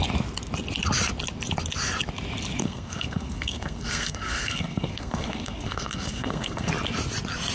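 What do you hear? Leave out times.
Small dog eating wet chicken porridge from a bowl: a fast, irregular run of small wet chewing and smacking clicks.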